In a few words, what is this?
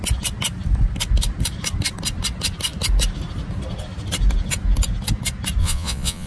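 knife scraping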